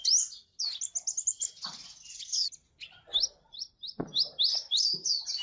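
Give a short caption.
Sunbird singing.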